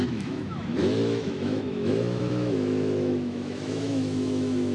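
Lifted old Ford pickup mud truck's engine revving hard as it ploughs through a mud pit. The revs swing up and down, climb sharply about half a second in, and are then held steady at high revs.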